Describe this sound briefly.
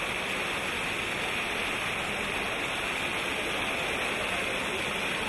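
Fountain water jets splashing down into their basin, a steady rushing patter.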